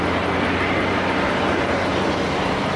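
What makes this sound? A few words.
vehicle engine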